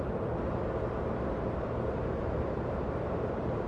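Steady low machinery hum and hiss of an engine room, even throughout with no distinct events.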